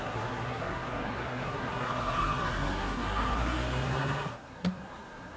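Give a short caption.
City street traffic with a vehicle engine running close by as a steady low hum.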